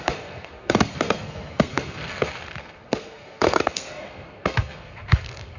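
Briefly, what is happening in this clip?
Aerial fireworks shells bursting in a display.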